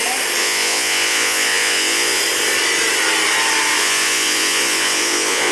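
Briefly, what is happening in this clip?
Abrasive metal chop saw cutting through two steel studs: the motor runs at a steady pitch under a loud, shrill grinding hiss of the cut-off wheel in the metal.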